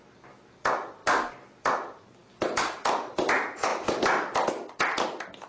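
A small group clapping hands in a slow clap: single claps spaced about half a second to a second apart, then from about two and a half seconds in quickening into faster, overlapping applause.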